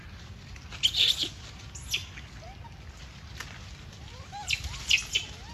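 Scattered animal calls: short high chirps and squeaks, with a few soft rising-and-falling calls in the second half, over a steady low hum.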